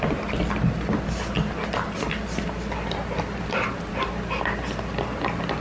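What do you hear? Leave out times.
A pit bull gnawing a hard scented chew-bone toy: irregular clicks and snaps of teeth working on the hard bone, with a steady low hum behind.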